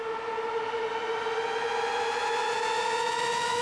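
Water from a hose filling a plastic bucket: a steady ringing tone that rises slowly in pitch and grows louder as the bucket fills.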